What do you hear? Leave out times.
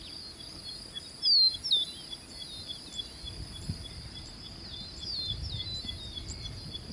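Outdoor bush ambience.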